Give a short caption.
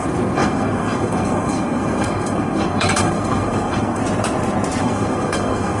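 Metal fork clinking and scraping on a ceramic dinner plate: a few light clicks.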